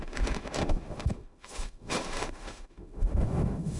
Antigonos, Greece - Talking to an old woman